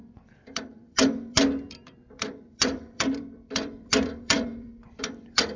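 Sharp metal-on-metal clacks at the Farmall M's overhead valve gear, evenly repeated about two to three times a second, each with a short metallic ring, as a jammed valve is worked up and down to free it.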